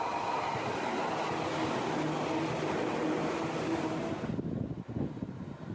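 Yellow Seibu 2000 series electric train passing close by, steel wheels running over the rails with a steady motor hum. The sound drops off suddenly about four and a half seconds in, leaving a fainter rumble and wind on the microphone.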